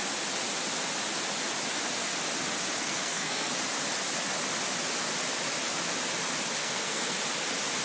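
Waterfall and stream rushing over rocks: a steady, even wash of water noise.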